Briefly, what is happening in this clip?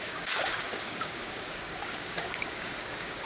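Stream water trickling and flowing steadily, with a few sharp clicks and knocks.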